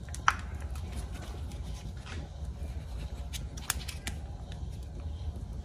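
Wooden spoon scraping butter out of its wrapper over a pan: scattered light clicks and rustles over a faint steady low hum.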